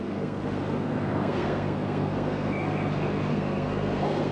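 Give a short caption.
Steady low electrical hum and rumbling background noise.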